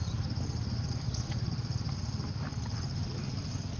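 Insects trilling in a steady, rapidly pulsing high chorus over a low rumble, with a couple of brief thin high whistles near the start and about a second in.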